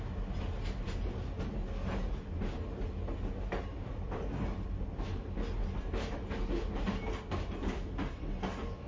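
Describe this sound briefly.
Railway wheels rolling on track, heard from inside a passenger coach running close alongside a string of covered hopper cars. A steady low rumble is broken by frequent irregular clicks and clanks of wheels over rail joints.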